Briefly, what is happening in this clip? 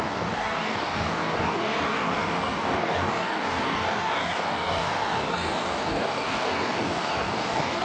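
Diesel engines of heavy oilfield haul trucks running steadily as they tow rig loads along a desert road, with wind buffeting the microphone.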